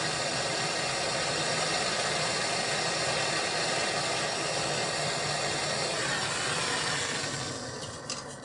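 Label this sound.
gas torch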